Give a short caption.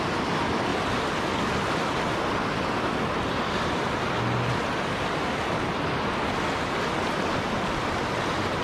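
Fast river water rushing steadily over shallow rapids.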